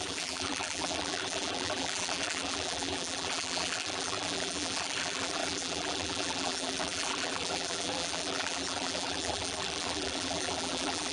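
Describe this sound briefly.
Bamboo strip slicer machine running steadily as bamboo strips are fed through its rollers and slicing blades: a dense, constant clatter over a low hum.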